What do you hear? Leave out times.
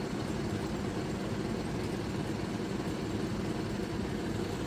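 Steady low engine hum from road vehicles idling at a closed railway level crossing, level and unbroken throughout.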